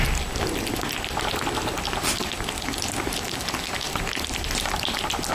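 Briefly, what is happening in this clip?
Bichon Frise puppies lapping and licking soft food from a shared plate: a quick, irregular patter of small wet clicks and smacks.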